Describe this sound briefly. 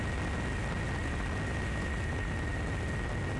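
Helicopter in flight: steady, loud engine and rotor noise with a low rumble and a constant high whine.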